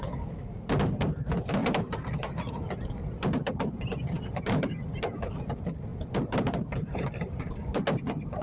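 Fireworks display: aerial shells bursting in a dense barrage, several sharp bangs a second at uneven spacing over a continuous low rumble.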